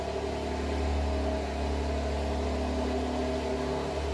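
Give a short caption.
A steady low mechanical hum with several held tones above it, like a car engine idling in an enclosed garage, with faint voices in the background.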